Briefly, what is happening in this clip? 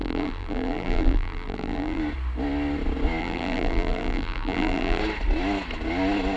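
Dirt bike engine revving up and down repeatedly as the bike rides a twisting trail.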